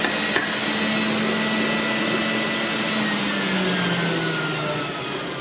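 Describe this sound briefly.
Breville centrifugal juicer's motor running on its high setting, a steady whine that sounds like an airplane taking off.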